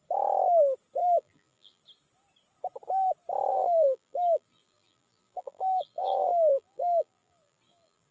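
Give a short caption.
Spotted dove (tekukur) cooing: a phrase of three or four cooing notes.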